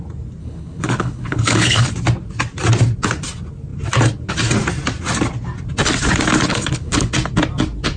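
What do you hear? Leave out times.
Handmade paper blind bags, some wrapped in clear tape, crinkling and rustling as they are handled, in irregular bursts with short pauses.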